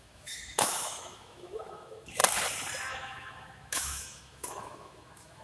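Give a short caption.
Badminton rackets hitting a shuttlecock in a rally, about six sharp hits at uneven intervals, each echoing through the hall.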